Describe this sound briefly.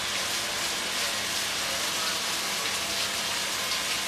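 Seafood-market ambience: a steady watery hiss like rain or running water, with faint voices.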